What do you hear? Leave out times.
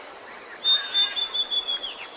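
Birdsong from several birds calling on and off.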